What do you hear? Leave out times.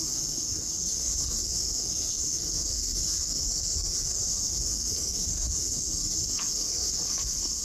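Steady, high-pitched chorus of forest insects, a continuous shrill drone that holds unbroken throughout.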